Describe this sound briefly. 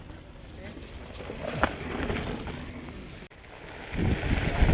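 Mountain bikes rolling down a rocky dirt trail, each pass a short rush of tyre and gravel noise.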